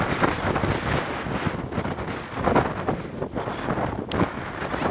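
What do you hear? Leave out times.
Motorbike engine running under heavy wind buffeting on the microphone as the bike is ridden.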